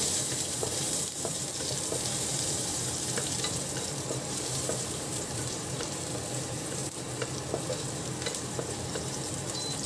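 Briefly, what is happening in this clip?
Finely chopped onion sizzling in a little hot oil in a steel kadhai, with a wooden spoon stirring it around the pan. A steady frying hiss, dotted with small spatters and spoon scrapes.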